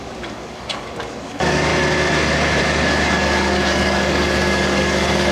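Fire brigade aerial ladder truck's engine and hydraulic drive running to move the ladder: a loud, steady mechanical drone with a fixed hum that starts abruptly about one and a half seconds in, after faint voices.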